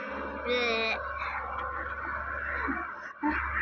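A young child's short high-pitched vocal sound, rising in pitch, about a second in, followed by indistinct background voices over a steady low hum.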